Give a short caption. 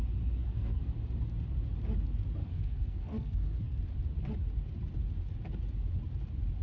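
Steady low road and engine rumble heard inside a moving car, with raindrops ticking irregularly on the windshield and roof in heavy rain.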